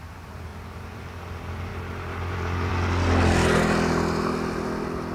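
A motor vehicle passing by: its engine grows louder to a peak just before three and a half seconds in, then slowly fades away.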